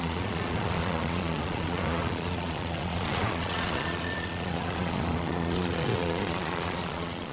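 Several 4400 unlimited-class rock racing cars, 1,000-horsepower machines, with their engines running as they crawl over boulders in a traffic jam on the trail.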